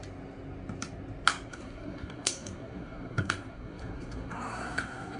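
Small, irregular clicks and taps from handling an opened iPhone XR and its display assembly, about half a dozen sharp clicks with a brief soft rustle near the end.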